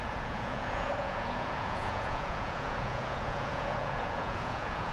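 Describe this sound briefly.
Semi-truck diesel engines and steady traffic noise as tractor-trailers and cars drive past, with engine tones coming and going as each truck passes.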